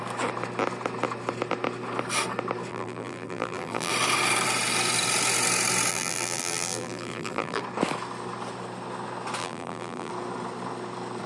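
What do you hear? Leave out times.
Drill press running with a steady hum while its bit drills into a pen blank held in a vise.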